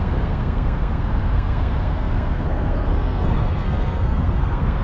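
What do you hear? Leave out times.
A car driving through city traffic: a steady low rumble of engine and tyre noise.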